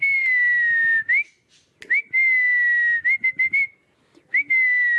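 A man whistling to call pigeons down onto his hand: three long high whistles, each opening with a quick upward flick and then held on one slightly falling note for more than a second, the second ending in a few short chirps.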